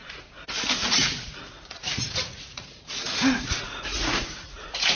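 Footsteps crunching and scraping over fallen ceiling boards and rubble, in irregular bursts of crackling noise, the loudest about a second in, others around three to four and a half seconds in and just after five seconds.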